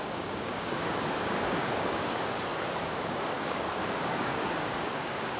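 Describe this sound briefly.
Ocean surf.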